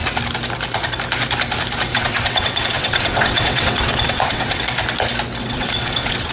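Wire whisk beating thick homemade mayonnaise in a glass bowl, with a fast, even ticking of the wires against the glass, several strokes a second. The mayonnaise is being whisked as salt and pepper are mixed in. The whisking stops about five and a half seconds in.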